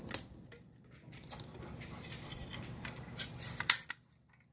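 Kitchen knife scraping and cutting at a plastic Airheads candy wrapper, giving a few sharp crinkling clicks.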